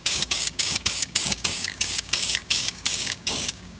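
Aerosol spray paint hissing in rapid short bursts, about three a second, with a brief pause shortly before the end.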